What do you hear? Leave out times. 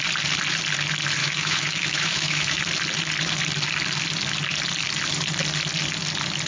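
Curry leaves, dried Kashmiri red chillies and mustard seeds sizzling and crackling in hot oil for a tadka, with a spatula stirring now and then.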